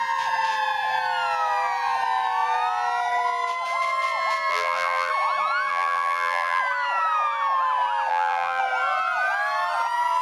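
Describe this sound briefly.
Several fire-department emergency-vehicle sirens wailing at once, their pitches sweeping up and down out of step with one another.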